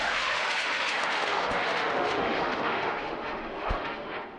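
High-power rocket motor, an Aerotech M650 White long-burn reload, burning under thrust: a loud, steady rushing roar that started abruptly just before and fades gradually as the rocket climbs away.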